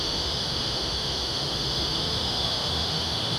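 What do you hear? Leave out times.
Steady, high-pitched drone of an outdoor insect chorus, with a faint low hum of honeybees at the open hive beneath it.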